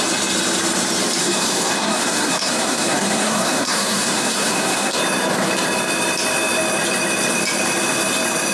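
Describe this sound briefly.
Workshop lathe running steadily while a hand-held cutting tool scrapes against a spinning metal pan, with scattered clicks from the tool.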